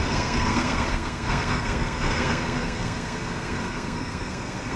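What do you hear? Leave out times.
Motorcycle ride heard from a camera on the bike: wind buffeting the microphone over the sport bike's engine running.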